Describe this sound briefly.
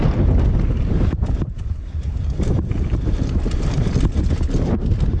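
Wind buffeting the microphone of a downhill mountain bike ridden fast over a dirt and gravel trail, with the tyres rolling and frequent sharp knocks and rattles from the bike over bumps and stones.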